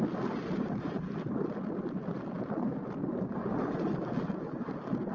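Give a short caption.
Steady roar of a McDonnell Douglas MD-11F's three Pratt & Whitney PW4460 turbofans on final approach, mixed with gusty wind buffeting the microphone.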